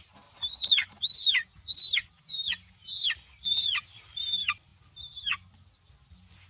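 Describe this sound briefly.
A young chicken peeping in distress.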